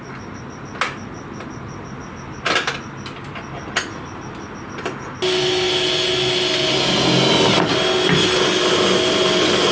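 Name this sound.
drill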